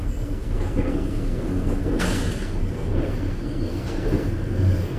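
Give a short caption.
Running noise of a JR Kyushu 787 series express train heard from inside the car.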